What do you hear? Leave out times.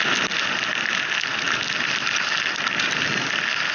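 Skis hissing through fresh powder snow on a downhill run: a steady hiss with fine crackling.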